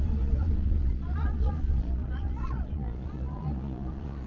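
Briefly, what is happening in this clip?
Passenger ferry's engine giving a steady low drone, with people talking indistinctly in the background.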